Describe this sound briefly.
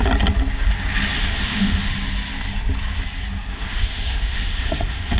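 Skis sliding and scraping over packed snow on a downhill run, a hiss that swells and fades through the turns, over heavy wind rumble on the microphone. Now and then a sharp clack.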